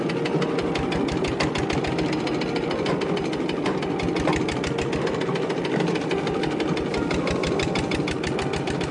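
Andoria S301D single-cylinder diesel engine running with a steady, fast, even knock, just started after standing unused for five years.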